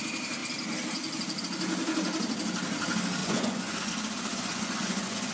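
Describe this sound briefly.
Power drill running steadily with a 2¾-inch (70 mm) bit, cutting a hole through the vehicle's body.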